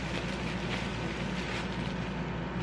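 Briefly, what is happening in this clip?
Plastic bubble-wrap packaging rustling and crinkling irregularly as a camera body is unwrapped by hand, over a steady background hum.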